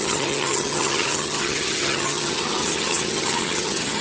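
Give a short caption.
Pressure washer running steadily, its motor hum under the hiss of the high-pressure water jet spraying onto clay roof tiles.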